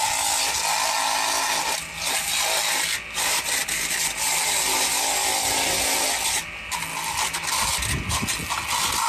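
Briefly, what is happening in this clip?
High-pressure washer running, its thin water jet hissing hard against a metal beer can, with a steady motor hum underneath and a few brief drops where the spray falls away.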